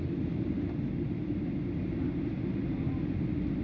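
Steady low rumble of engine and airflow noise inside a Boeing 737 airliner's cabin in flight.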